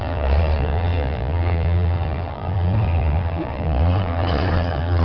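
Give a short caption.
Engines of distant race trucks running on a dirt circuit, the low drone swelling and fading as they drive and accelerate, over a steady wash of noise.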